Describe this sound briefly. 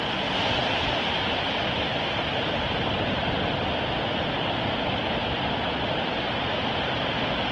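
Ocean surf: small waves breaking offshore and washing up a flat sandy beach, heard as a steady rush with no single crash standing out.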